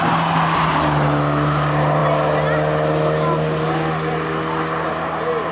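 Mazda MX-5 roadster's four-cylinder engine held at high revs as the car drives through a bend, a loud steady note with tyre and wind noise; the pitch drops slightly about half a second in and the sound eases a little toward the end.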